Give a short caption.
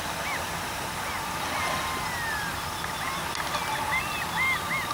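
A small songbird sings: a few soft chirping notes.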